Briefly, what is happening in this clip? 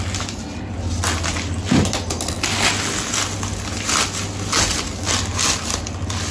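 Plastic courier mailer bag crinkling and rustling as it is cut and pulled open by hand.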